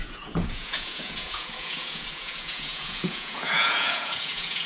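Tap water running into a sink, switched on abruptly under a second in and running steadily.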